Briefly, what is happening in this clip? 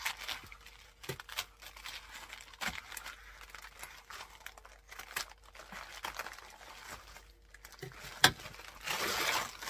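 Clear cellophane gift wrap crinkling and rustling as it is pulled and torn open by hand.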